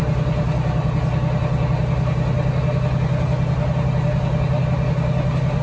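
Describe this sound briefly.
Bus engine and drivetrain heard from inside the passenger saloon, a steady low drone that holds an even pitch as the bus drives along.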